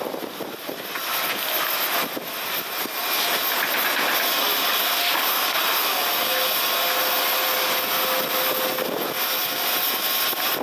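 Meitetsu electric commuter train standing at the platform with its doors open, its equipment running with a steady hiss and a brief louder hiss near the end.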